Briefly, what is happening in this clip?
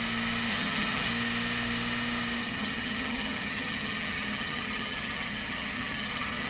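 Unimog 404 fire engine's six-cylinder petrol engine running steadily as the truck drives slowly.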